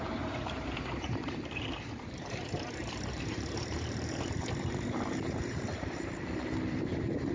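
Outdoor street ambience: a steady hum of traffic with wind rumbling on the microphone.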